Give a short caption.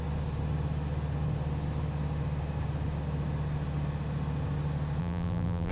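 Isuzu truck's engine and road noise heard from inside the cab while cruising, a steady low hum.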